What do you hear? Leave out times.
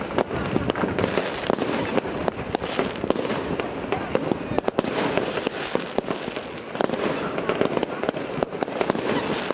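Many distant fireworks and firecrackers going off all at once, a dense, unbroken crackling and popping with no pause.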